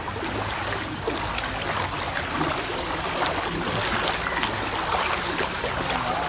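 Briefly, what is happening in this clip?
Floodwater sloshing and splashing around legs as someone wades through it: a steady watery wash with scattered small splashes.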